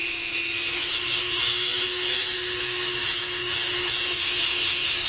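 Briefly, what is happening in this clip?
Dremel rotary tool running at high speed with a cutting disc, grinding the resin pour stub off a model ejection seat.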